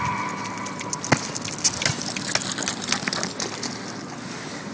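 A Jack Russell terrier playing with a football: a handful of light, irregular taps and scuffs. A faint whine fades out about a second in.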